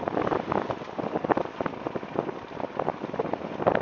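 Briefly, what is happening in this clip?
Off-road motorcycle riding a rocky trail, heard from a helmet-mounted camera: a rough, noisy rumble with wind buffeting and a dense crackle of small clicks from stones under the tyres.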